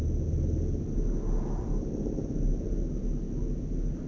Silverstone Circuit, Towcester, UK - 600cc mbikes slowed down ...
British Motorcycle Grand Prix ... 600cc second practice ... recorder has options to scrub the speed of the track ... these are the bikes at 1/8 x ...